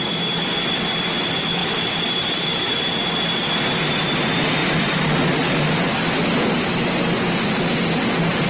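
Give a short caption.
Shockwave jet truck's three jet engines running with a steady high whine over a roar, the whine edging up in pitch.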